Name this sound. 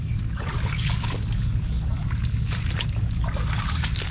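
rain footsteps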